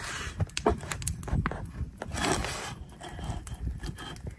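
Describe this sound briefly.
Wood fire crackling under a cast-iron Dutch oven in a steel fire pit.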